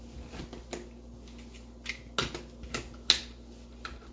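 Hand-held can opener cutting the lid off a metal can: about six sharp, irregular clicks.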